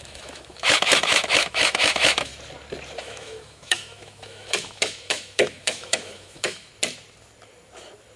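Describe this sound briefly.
Airsoft electric rifle firing several short full-auto bursts of rapid clicks.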